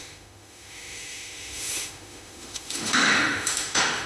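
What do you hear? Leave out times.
Several short scuffs and clunks.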